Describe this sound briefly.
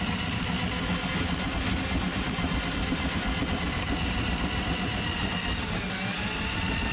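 Electric drum drain-cleaning machine running, its motor and spinning drum turning the cable in a kitchen drain line plugged with grease.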